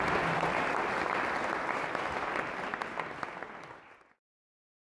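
A crowd clapping, the applause fading away about four seconds in.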